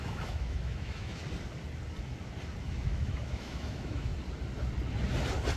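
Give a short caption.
Wind buffeting the microphone over the wash of harbour water.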